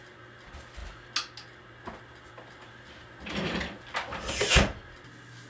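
Handling noises in a small room: a sharp click about a second in, then two short bursts of noise, the second and louder ending in a dull thump.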